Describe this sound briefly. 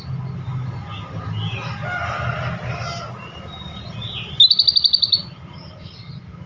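Scaly-breasted bulbul giving two quick runs of rapid high repeated notes.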